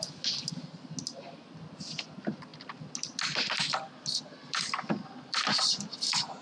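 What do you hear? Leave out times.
Computer keyboard keys clicking in irregular bursts.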